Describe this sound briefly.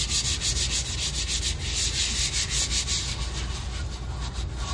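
Gloved hand scrubbing matte prep paste into a wet epoxy-coated tumbler, a steady run of quick rubbing strokes.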